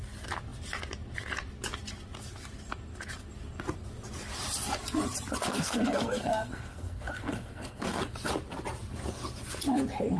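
Paper and cardboard being handled: receipts folded with a few small clicks, then rustling of paper and plastic bags in a cardboard shipping box for a couple of seconds around the middle, and two sharp taps of cardboard near the end.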